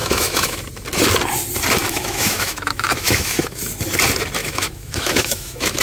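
Blister-carded diecast cars being handled and shuffled through: irregular plastic clicks and card-and-plastic rustling.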